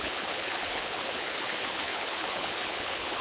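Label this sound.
waterfall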